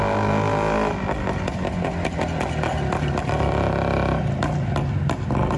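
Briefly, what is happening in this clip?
Greeves two-stroke single-cylinder motorcycle ridden on the street.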